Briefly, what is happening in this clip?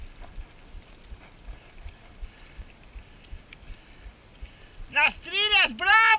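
Mountain bike rolling down a dirt road, heard from the handlebars: a low, uneven rumble of tyres and wind on the microphone, with scattered light clicks and rattles from the bike and the gear strapped to the bars.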